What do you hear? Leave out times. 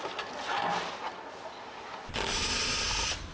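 A short knock.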